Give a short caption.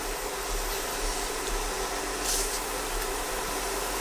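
Onions, spices and black beans sizzling steadily in a frying pan, with a few clicks and scrapes of a metal spoon as beans are scooped from a glass jar into the pan.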